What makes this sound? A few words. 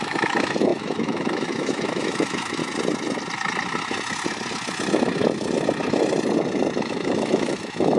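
tractor engine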